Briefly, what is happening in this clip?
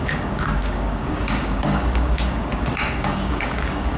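Metal spoon clinking against a cut-glass bowl and ice cubes in fruit punch: scattered sharp clicks.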